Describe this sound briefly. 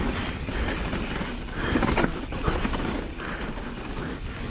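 Pivot Firebird enduro mountain bike riding fast down a dirt singletrack, heard from a chin-mounted action camera: a steady rush of wind on the microphone over the rumble and rattle of tyres and bike on rough ground, swelling and easing with the terrain, with a few brief sharper knocks along the way.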